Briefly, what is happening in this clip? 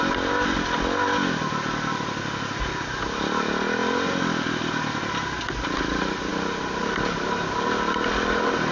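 Engine of an off-road vehicle riding over a rutted, rocky dirt track, its pitch rising and falling with the throttle, with sharp knocks from time to time as it goes over the stones.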